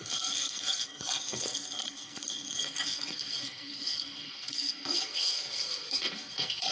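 Spices scraped off a plate into a bowl of gram flour: scratchy rustling with scattered clinks of the plate on the bowl, and a few sharper, louder clinks near the end.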